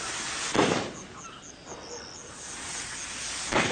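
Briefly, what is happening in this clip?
Task Force 12 firework rockets fired one after another.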